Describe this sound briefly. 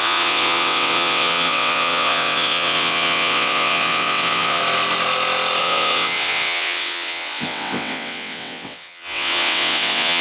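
A Bosch PST 700 PE electric jigsaw runs and cuts through a wooden board.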